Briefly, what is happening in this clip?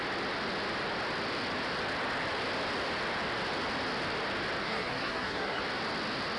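Radio-controlled model jet in flight, heard from its onboard camera: a loud, steady rushing roar of its engine and the airflow over the airframe, with no distinct tones and hardly any change in level.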